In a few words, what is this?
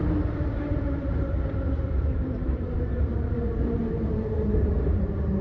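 train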